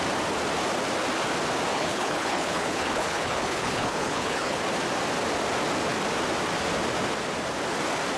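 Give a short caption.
Whitewater rapids rushing: a loud, steady, even noise of churning river water.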